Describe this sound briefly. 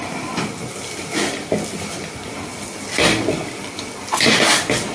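Fork mashing a block of feta cheese in a bowl.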